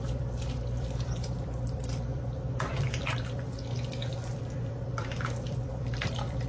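A cooking spoon stirring thick chicken and vegetable soup in a large pot: wet sloshing with scattered light splashes and spoon knocks, a few sharper ones around the middle and near the end, over a steady low hum.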